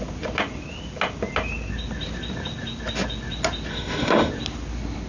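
RJ45 plastic connector of an interface cable being handled and pushed into the Argent ADS-SR1 repeater's jack, giving a few small clicks and one sharper click about four seconds in as it seats.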